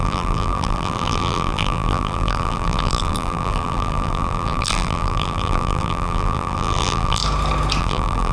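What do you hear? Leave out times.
Close-up chewing and mouth clicks as a man eats rice and pancit noodles by hand: scattered sharp clicks and smacks over a steady background hum.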